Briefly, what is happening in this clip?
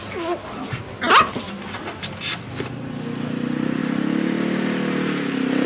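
Several quad bike engines running, growing steadily louder as the bikes approach.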